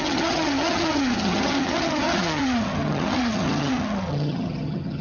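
Suzuki Hayabusa and Kawasaki Z900 inline-four superbike engines being revved on their stands. One is held at steady revs while the other is blipped in quick rises and falls of pitch, about two a second. The blips stretch into longer falls back toward idle near the end.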